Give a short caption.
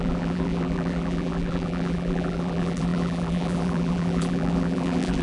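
A steady machine hum, like a motor running, over an even rush of background noise, with a few faint clicks.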